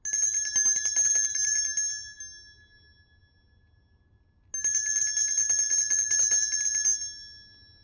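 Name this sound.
altar bell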